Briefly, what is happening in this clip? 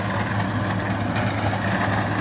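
Tractor diesel engine running steadily under load, driving a front-mounted reaper through standing wheat, getting slowly louder as it comes closer.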